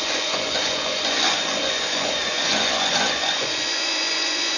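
Electric hand mixer running with a steady whine, its beaters whipping very cold cream in a stainless steel bowl. The cream has not yet broken into butter.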